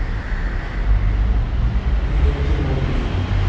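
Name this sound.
rumble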